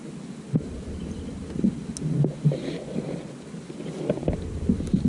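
Scattered knocks and clicks of fishing gear being handled in a kayak, with one sharp knock just under a second in. A low rumble comes in near the end.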